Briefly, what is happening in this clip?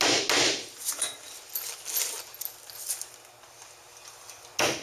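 Hammer driving nails through a beaver hide into a plywood board.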